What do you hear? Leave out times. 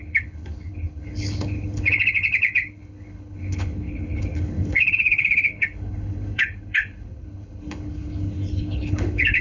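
Yellow-vented bulbul singing: loud, short bursts of fast chattering notes, repeated about a dozen times with brief gaps. A steady low hum runs underneath, with a few dull thumps.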